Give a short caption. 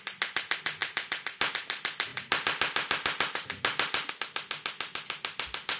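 Small solid-state Tesla coil's spark discharge from its needle electrode: a loud, rapid, evenly pulsed crackling buzz.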